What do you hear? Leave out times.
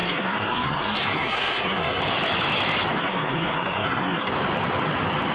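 Fire engine's diesel running steadily at high revs to drive its pump and supply the hose lines, a loud unbroken noise.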